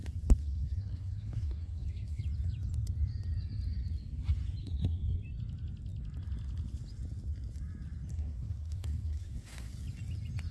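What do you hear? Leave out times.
Wood campfire burning under beef patties on a wire grill.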